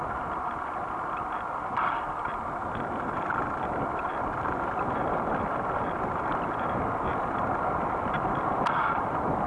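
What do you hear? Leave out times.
Steady riding noise of a bicycle rolling on asphalt, picked up by a camera mounted on the bike: tyre hum and wind rush, muffled, with a few sharp knocks as the bike and camera jolt over bumps.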